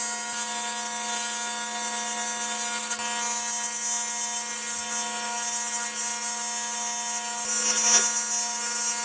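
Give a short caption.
Fiber laser cleaner running: a steady buzzing hum with a high hiss over it as the beam strips old paint off a cast-metal bread-slicer arm.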